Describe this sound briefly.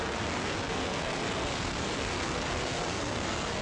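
Radio-controlled SU-25 model jet in flight, heard from a camera in its canopy.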